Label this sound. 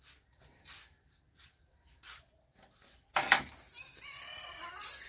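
door bolt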